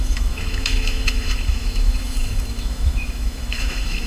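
Riverbank sound with a steady low rumble and a few sharp clicks about a second in, then a splash near the end as the fishing rig lands in the river.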